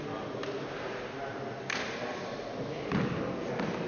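A sharp smack about two seconds in, then a heavy thud and a knock a second later as a man is taken down onto a wooden gym floor in a knife-defence throw.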